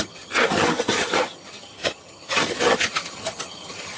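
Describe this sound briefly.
Bricklaying with a steel trowel: irregular scrapes of the trowel spreading and cutting cement mortar, mixed with knocks and clinks as clay bricks are set and tapped into place.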